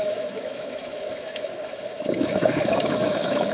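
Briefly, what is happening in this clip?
Scuba regulator breathing underwater.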